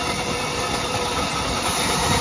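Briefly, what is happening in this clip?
Large sawmill band saw running and ripping a timber slab into boards: a steady whine over the hiss of the blade cutting wood, with little change from start to end.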